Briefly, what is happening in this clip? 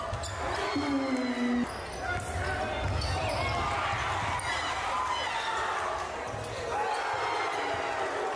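Basketball game sound in a gym: sneakers squeaking on the hardwood floor, the ball bouncing, and crowd voices echoing in the hall.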